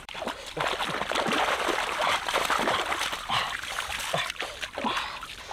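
Water splashing and sloshing as someone wades through a shallow river on foot: a dense run of splashes that builds about half a second in and thins out near the end.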